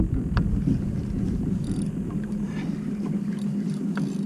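Steady low drone of a motorboat engine running nearby, with a loud thump and a sharp knock right at the start.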